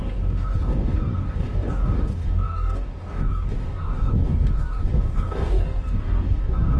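A vehicle's reversing alarm beeping steadily, about three beeps every two seconds, over a low steady rumble.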